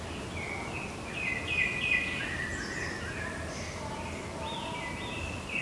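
Black paradise flycatcher singing: runs of short whistled notes, many gliding downward, with a loud run about one and a half seconds in and another near the end.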